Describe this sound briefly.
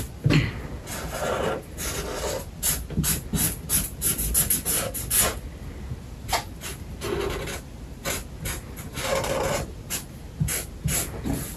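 Felt-tip pen colouring in on paper: a faint, irregular run of quick back-and-forth scratching strokes, with a few longer strokes among them.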